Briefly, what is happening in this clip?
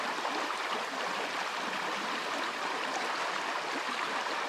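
Shallow stream rushing over a rocky riffle.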